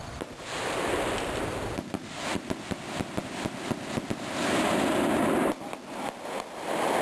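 Firework rocket bursting high overhead with one sharp bang, followed by a run of about a dozen sharp pops over a couple of seconds and a few more later. A loud rushing noise swells up in the middle.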